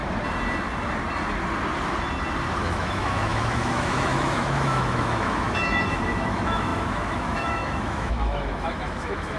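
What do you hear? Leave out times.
City street traffic: a steady rush of cars passing on the road.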